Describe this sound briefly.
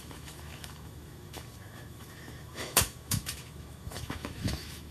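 Someone walking through grass while holding a phone camera: scattered light clicks and rustles.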